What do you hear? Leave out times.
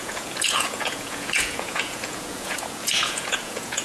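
Close-miked chewing of a mouthful of rice and fries soaked in Cajun seafood-boil sauce, with scattered short wet mouth clicks and smacks.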